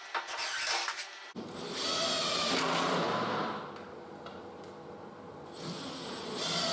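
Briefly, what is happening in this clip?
Cordless drill-driver driving screws in several short runs, with knocks, clicks and short sharp taps between them.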